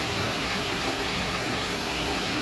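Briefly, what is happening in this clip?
Small waterfall pouring over a rock ledge into a creek pool: a steady, unbroken rush of water.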